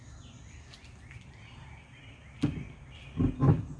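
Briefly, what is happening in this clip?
A few dull knocks and clunks while a wheel is fitted onto a car's hub.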